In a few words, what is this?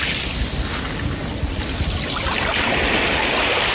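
sea waves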